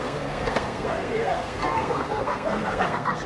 Open Air Bath, Neviges - open Air Bath, Neviges
Saturday evening at the open air bath, Neviges